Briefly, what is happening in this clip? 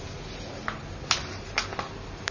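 A sheet of paper handled and rolled into a cone, rustling softly, with a scattering of sharp crinkle clicks.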